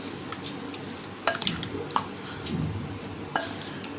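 A spatula stirring paneer cubes through a thick curd marinade in a glass bowl: soft wet squishing, with a few light clicks as the spatula knocks the glass.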